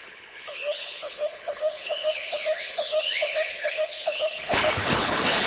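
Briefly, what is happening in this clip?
Several birds calling.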